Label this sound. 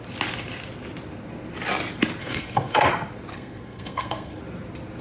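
biscuit dough tube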